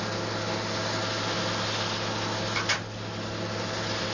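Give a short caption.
Komatsu hydraulic excavator's diesel engine running steadily as it works a hydraulic grapple, with a steady hum and held tones.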